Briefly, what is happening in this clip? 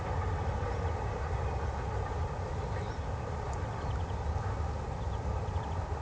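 Freight train crossing a steel trestle viaduct.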